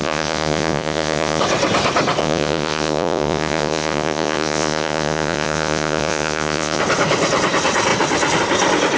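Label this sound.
steam locomotive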